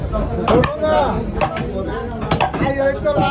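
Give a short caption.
Butcher's cleaver chopping into a beef leg on a wooden block.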